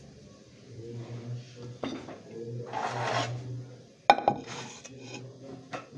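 Metal pots and pans handled on a kitchen counter: a sharp clank about three and a half seconds in as a wok is set down, with lighter scrapes and knocks around it. A low hum comes and goes underneath.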